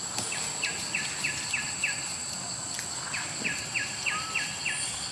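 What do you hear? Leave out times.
Insect chorus made of two steady high-pitched drones.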